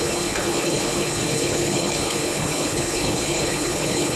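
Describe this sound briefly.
Woodworking planer running steadily with a constant hum, with a few faint clicks of the board being handled.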